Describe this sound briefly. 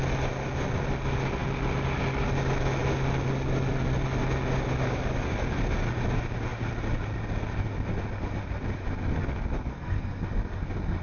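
Honda CBR sportbike engine heard from on board while riding, running at a steady speed over a rushing noise.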